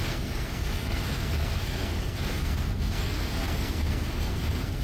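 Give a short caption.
Heavy rain hitting the windscreen and body of a moving vehicle, heard from inside the cab over a steady low drone of engine and tyres on the wet road.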